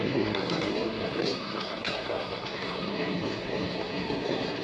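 Motorised Thomas & Friends Trackmaster toy trains running, their small motors whirring steadily, with two sharp clicks about a second and a half and one and a half seconds in.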